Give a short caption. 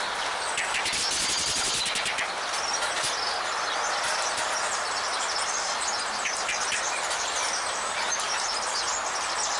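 Steady rain with small birds chirping now and then.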